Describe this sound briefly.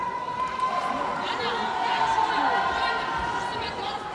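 Arena crowd voices and shouting.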